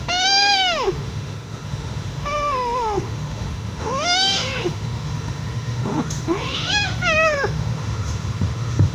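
Kitten meowing four times during a play fight, each high-pitched meow bending up and then down in pitch, a second or so apart.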